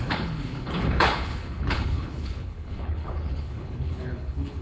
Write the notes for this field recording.
Inside the big stage theatre hall of the Schwankhalle. The sounds of a stage setup - metal pipes being moved and conversations of the stuff. soundmap d - social ambiences and topographic field recordings